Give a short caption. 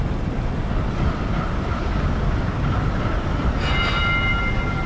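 City street traffic rumbling steadily.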